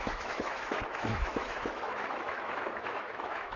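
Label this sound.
audience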